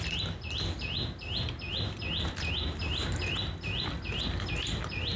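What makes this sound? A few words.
bird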